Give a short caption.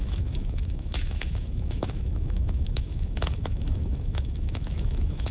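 Wood fire crackling in a fireplace: irregular sharp pops and snaps over a low, steady rumble of the flames.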